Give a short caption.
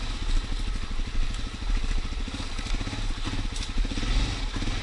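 Suzuki DR-Z dirt bike's single-cylinder four-stroke engine running at low speed. Its pitch rises and falls again and again as the throttle is opened and eased off.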